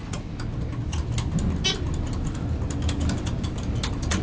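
Low rumble inside an elevator, with scattered clicks and rustles as people move about and a button is pressed.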